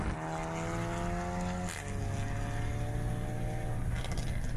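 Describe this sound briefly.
Tuned Volkswagen Scirocco's exhaust crackling and popping in rapid strings on the overrun, the effect of its pop-and-bang software.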